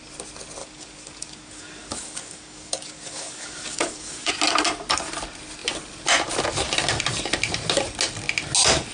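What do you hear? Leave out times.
Hand-cranked die-cutting machine rolling a sandwich of plastic cutting plates and a metal die through its rollers, cutting a lighthouse shape from cardstock.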